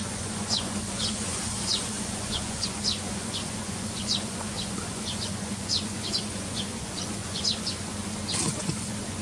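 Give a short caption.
Eurasian tree sparrows chirping.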